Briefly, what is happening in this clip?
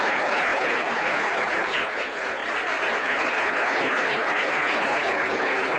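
Crowd applause.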